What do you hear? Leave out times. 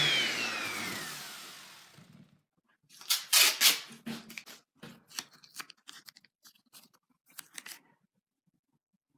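A bandsaw running and winding down.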